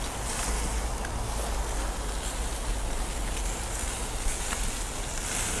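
Wind rumbling on the microphone over a steady hiss of chicken pieces sizzling on a charcoal grill, with a few light clicks of metal tongs on the grill grate as the pieces are turned.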